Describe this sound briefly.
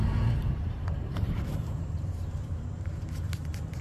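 Ford 7.3 L Power Stroke turbo-diesel V8 idling steadily, heard close up in the engine bay.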